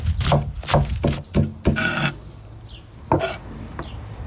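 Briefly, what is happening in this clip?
Chef's knife chopping green onions on a wooden cutting board.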